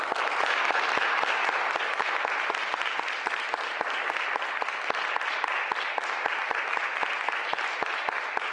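Audience applauding, breaking out suddenly and going on steadily as a dense patter of many hands clapping.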